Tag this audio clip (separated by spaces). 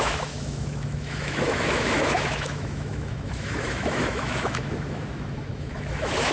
beach breaking-waves coast coastal crashing field-recording ocean relaxing river sea seaside shore sound-of-water splash splashing surf water water-crash Water-sound wave waves